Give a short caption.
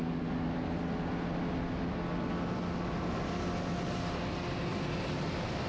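Outboard motor on an inflatable boat running at speed, a steady engine hum over a rush of water and wind.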